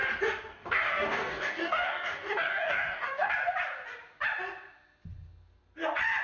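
A man's voice giving loud, bark-like animal cries over and over, in quick yelping runs with a short break about five and a half seconds in.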